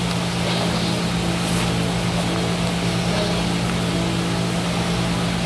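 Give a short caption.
A steady low mechanical hum, even in pitch and level throughout, with a few faint rustles of paper being pressed and creased by hand.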